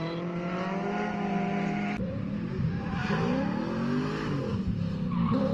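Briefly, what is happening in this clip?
Drift cars sliding through a hairpin one after another, engines revving up and down with long tyre squeal.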